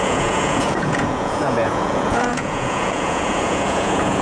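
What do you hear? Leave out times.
Rotary tube filling and sealing machine running.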